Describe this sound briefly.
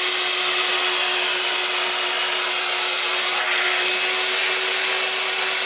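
9x20 benchtop metal lathe running under CNC, turning a cast iron backing plate: a steady motor whine under a hissing, scraping cutting noise that rises and falls.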